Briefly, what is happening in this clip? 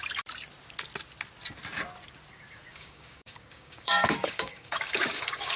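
Water splashing and sloshing in a stainless-steel bowl as hands scrub a whole plucked duck, in irregular bursts with a few sharp knocks.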